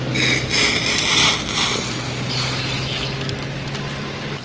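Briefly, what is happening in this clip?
Hot water poured from a lidded cookpot into a metal bowl.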